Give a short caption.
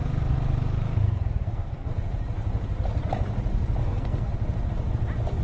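Motorcycle engine running under way, heard from the rider's seat.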